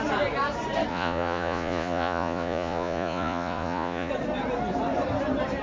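Many people talking at once in a crowded market hall: a steady babble of overlapping voices, none standing out clearly.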